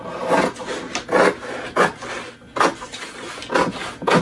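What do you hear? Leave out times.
Scissors cutting across a sheet of sublimation paper.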